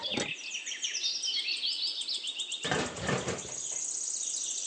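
Small birds chirping, with a run of quick high chirps that settles into a steady high trill near the end. Two brief handling noises stand out, one at the start and one about three seconds in.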